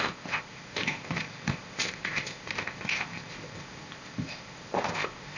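Irregular light clicks and taps, about a dozen, as small vape atomizer parts are handled and set down on a work mat.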